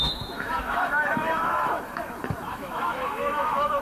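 Indistinct shouts and calls of players and coaches across a football pitch, with a few short thumps of the ball being kicked over a low rumble.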